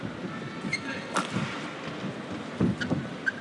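Badminton rally: racket strikes on the shuttlecock, with the sharpest crack about one and a half seconds in and duller hits near the end. Short shoe squeaks on the court sound over a steady arena crowd murmur.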